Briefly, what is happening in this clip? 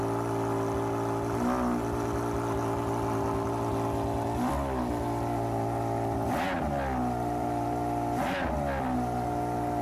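Honda CBX1000's air-cooled inline-six engine running through a titanium aftermarket exhaust, just after starting.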